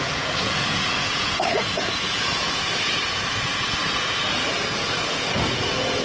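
GWR 1366 Class 0-6-0 pannier tank No. 1369 working slowly with its train, giving off a steady hiss of steam. A few short sharp knocks come about one and a half seconds in, and another near the end.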